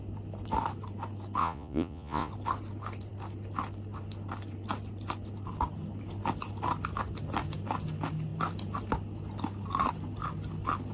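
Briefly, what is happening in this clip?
A lump of chalk being bitten and chewed close to the microphone: a dense, irregular run of short crisp crunches, with a steady low hum underneath.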